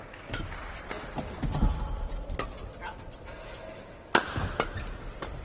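Sharp, separate clicks of badminton rackets striking a shuttlecock, the loudest about four seconds in, among fainter taps on the court.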